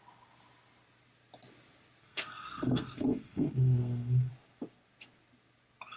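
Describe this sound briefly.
Computer mouse clicks as quiz answers are selected.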